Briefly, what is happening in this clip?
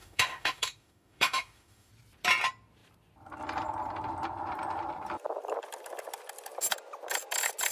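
Metal clanks and clinks from a steel jack stand and a hydraulic floor jack being handled and set under a car, with short squeaks from the jack as it is worked.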